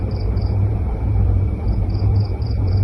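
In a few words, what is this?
cricket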